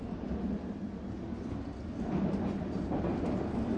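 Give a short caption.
London Underground S7 Stock train running, heard from inside the carriage.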